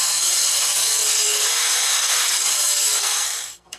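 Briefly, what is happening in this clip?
Angle grinder grinding the edge of a steel lawn mower blade held in a vise.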